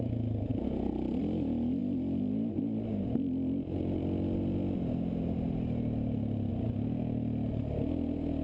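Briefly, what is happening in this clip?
Quad (ATV) engine revving up and down repeatedly as it is ridden hard over a dirt enduro trail. Its pitch climbs and falls with the throttle, with a few brief dips in level.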